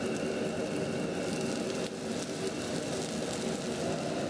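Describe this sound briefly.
Steady roar of a restaurant gas wok burner at high flame, with a faint hum underneath.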